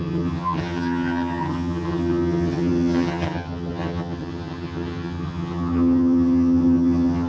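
Engine at hard throttle, climbing in pitch and dropping back at each gear change, with wind rushing over the microphone. A brief tyre squeal comes about half a second in.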